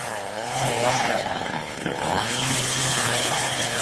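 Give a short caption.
Two-stroke gas string trimmer running as it cuts tall grass. Its engine pitch rises and falls over and over as it is revved and loaded, with a few brief drops in throttle.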